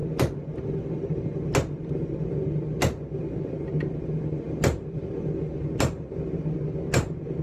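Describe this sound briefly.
Hammer blows on a steel punch set into the red-hot head of a pipe tomahawk clamped in a vise. A few scattered strikes come first.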